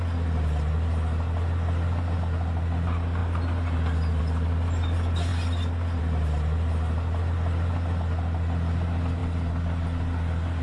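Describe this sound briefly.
Komatsu D51PX bulldozer's diesel engine running hard under load.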